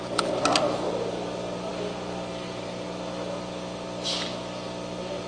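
Steady electrical hum of workbench equipment, with a few light clicks about half a second in and a brief hiss about four seconds in.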